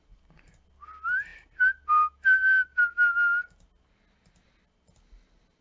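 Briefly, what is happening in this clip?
A person whistling a short run of about seven quick notes, the first sliding upward and the rest short and held level.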